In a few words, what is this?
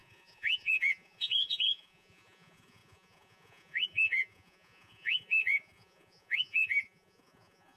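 bulbul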